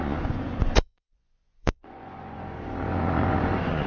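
Yamaha R15 V4's 155 cc single-cylinder engine revving up and down at low speed, heard from on board. The sound cuts out for about a second, just after the first second.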